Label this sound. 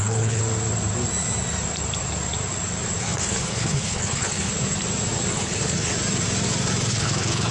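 vehicle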